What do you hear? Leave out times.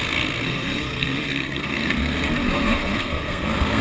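Dirt bike engine heard from on board, revving up and down over and over as the rider accelerates and shifts.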